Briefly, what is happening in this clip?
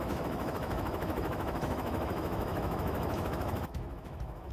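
Helicopter rotor chopping steadily, a rapid even beat of blade pulses.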